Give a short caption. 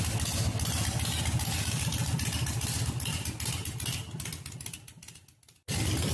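Harley-Davidson chopper's V-twin engine running at a steady idle through loud exhaust pipes, a dense pulsing rumble.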